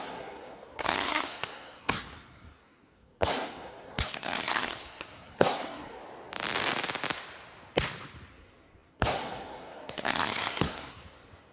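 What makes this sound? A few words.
fireworks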